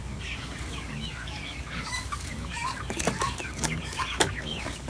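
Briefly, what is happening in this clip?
A flock of young hens near laying age clucking and chirping, with many short high calls overlapping throughout.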